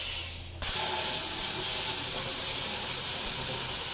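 CNC plasma cutter torch firing on 1/16-inch aluminum at 45 amps: a steady hiss of air and arc that starts suddenly about a second in.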